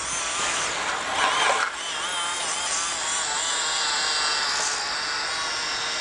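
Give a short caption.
Reely 1/24 micro crawler RC car's small electric motor and gears whining as it drives through snow, the pitch rising and falling with the throttle, with scattered clicks.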